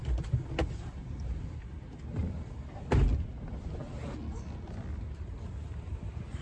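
A pickup truck's cab door shuts with a single heavy thump about three seconds in, over a low steady rumble and a few lighter knocks.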